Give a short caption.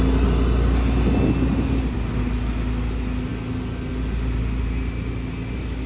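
Transit buses driving on a wet road.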